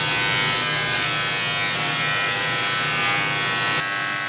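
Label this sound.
jointer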